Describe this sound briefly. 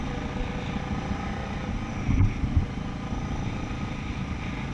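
ATV engine running steadily under way along a rough trail, its note wavering slightly.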